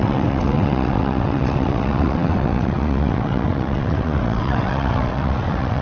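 Steady urban street ambience: a constant low rumble of road traffic.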